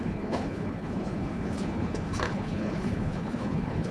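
Steady rushing kitchen background noise with a low hum, and a few faint clicks as a paring knife carves a raw root vegetable.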